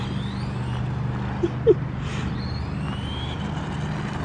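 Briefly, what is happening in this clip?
Brushed electric motor and drivetrain of a budget RGT four-wheel-drive RC short course truck whining up in pitch in short bursts of throttle, over a steady low hum.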